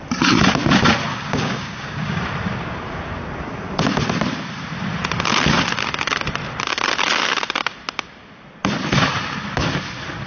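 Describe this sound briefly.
Aerial fireworks display.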